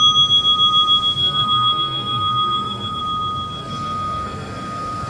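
A meditation bell struck once. Its ringing tone wavers and slowly fades, marking the end of a 30-minute sitting.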